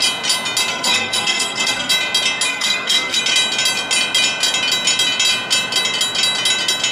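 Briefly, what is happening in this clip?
Railroad grade-crossing warning bells ringing fast and steadily as the crossing activates and the gates come down, warning of an approaching train.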